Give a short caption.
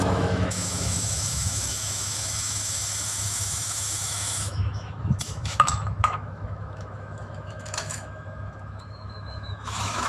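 Compressed air hissing through an air hose and pressure-gauge chuck into a motorcycle tyre's valve.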